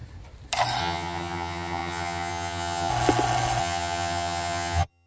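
Two-stage 3 CFM electric vacuum pump running steadily with a low hum and hiss, pulling vacuum on a truck's AC system to evacuate the air. It starts abruptly about a second in and cuts off suddenly shortly before the end.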